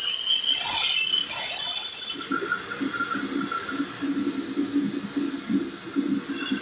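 INGCO wall chaser running with a shop vacuum drawing on its dust port: a loud high hiss that cuts off suddenly about two and a half seconds in, leaving a quieter low hum with a faint steady high whine.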